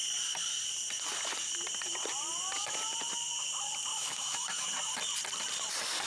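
Steady high-pitched drone of forest insects, with scattered sharp clicks and rustles. Two rising whistled calls come about two seconds in, and a short, loud rush of noise comes near the end.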